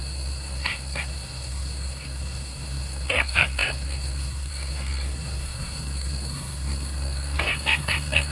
Taomi Ln., Puli Township - Night hamlet
Frogs chirping, Night hamlet, Insects called
Puli Township, 桃米巷9-3號, 10 August 2015